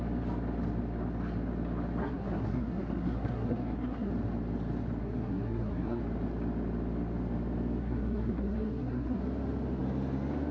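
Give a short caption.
RK 24 subcompact tractor's diesel engine running steadily as the tractor drives back and forth on a dirt path.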